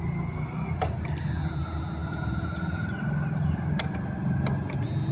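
A Honda SP 125 BS6 motorcycle's motor running on a bike that will not start: a steady low drone with a wavering whine over it, and a few sharp clicks.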